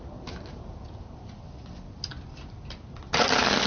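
A deck of tarot cards being handled, with a few light clicks from the cards, then shuffled on the table in a loud, dense rush for under a second near the end.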